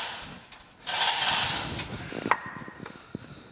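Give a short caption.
Chain hoist on a gantry crane lifting a heavy geared shaft in short spurts.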